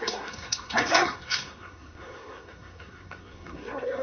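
A dog giving short whining barks: one at the start, another about a second in, and a third at the very end.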